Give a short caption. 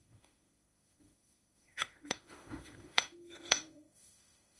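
Metal parts of a tractor hydraulic gear pump clinking as the opened pump is handled.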